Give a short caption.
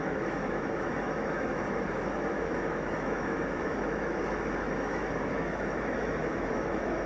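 Gas burner fed from a small gas cylinder.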